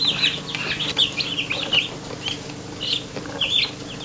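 A brooder full of baby chicks peeping: a scatter of short, high chirps, several a second, some overlapping.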